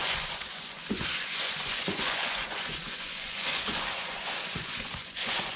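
Raw chicken wings being worked by hand in a wet marinade: soft, irregular squelches over a steady hiss.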